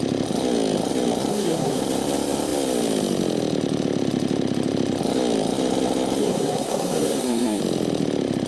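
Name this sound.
chainsaw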